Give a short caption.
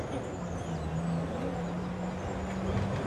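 Outdoor ambience: small birds chirping high over a low, steady hum.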